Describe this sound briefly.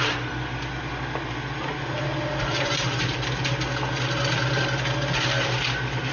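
Centrifugal juicer (Crux Artisan Series) with its motor running in a steady hum while it shreds fruit pushed down the feed chute.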